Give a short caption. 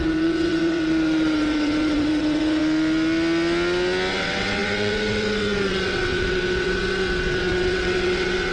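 Honda CBR600RR inline-four engine at high revs, heard onboard over wind rush.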